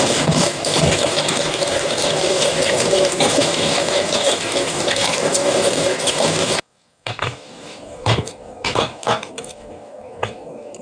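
Kitchen tap running onto button mushrooms in a plastic bowl as they are rinsed by hand, splashing steadily; it cuts off suddenly about six and a half seconds in. After a short gap come a few sharp clicks and knocks.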